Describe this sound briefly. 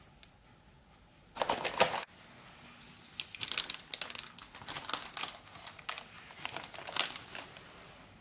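Baking parchment paper crinkling and rustling as it is handled, in short crackly spells.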